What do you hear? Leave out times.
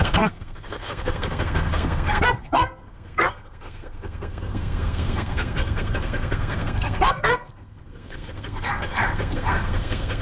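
Poodles panting hard during rough play.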